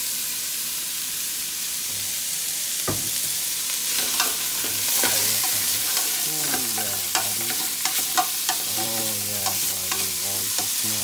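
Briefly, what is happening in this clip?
Diced smoked meat and onions sizzling in oil in a stainless steel pot, with a steady hiss throughout. A spatula scrapes and clicks against the pot as the food is stirred.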